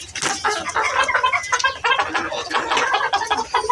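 A flock of Egyptian Fayoumi hens clucking, many short calls overlapping. The keeper takes this 'kor kor' calling for a sign that the hens are ready to start laying. A single sharp tap sounds about half a second in.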